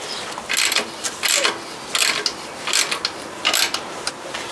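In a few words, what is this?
ratchet wrench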